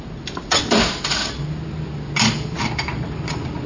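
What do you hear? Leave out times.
Intermittent metallic clanks and clatter of transmission parts and hand tools being handled.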